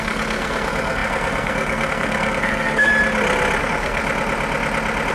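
John Deere 4520 tractor's diesel engine idling steadily while the rear hydraulic remote swings the snowplow blade's angle. A short high tone sounds about two and a half seconds in.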